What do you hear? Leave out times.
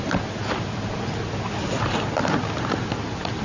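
Small cardboard toy box being handled and cut open with a folding knife: scattered light clicks and scrapes.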